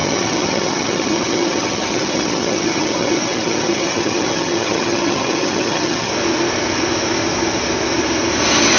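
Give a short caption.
Steady rushing hum of shop machinery.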